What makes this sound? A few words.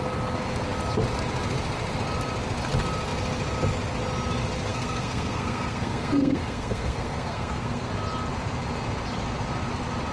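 reversing alarm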